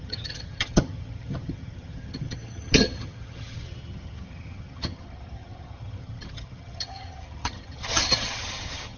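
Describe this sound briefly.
Irregular metallic clinks and clicks from a socket wrench on a long extension tightening the transmission crossmember bolts.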